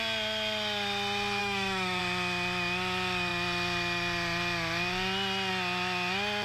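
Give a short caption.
Stihl MS 500i fuel-injected two-stroke chainsaw cutting through a sycamore trunk.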